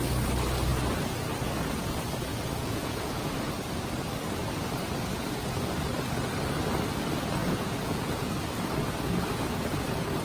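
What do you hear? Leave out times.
Heavy downpour.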